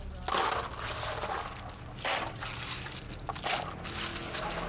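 A plastic dipper scooping from a large water jar and pouring over apple snails in a plastic basin, with three splashes about a second and a half apart, to rinse the snails.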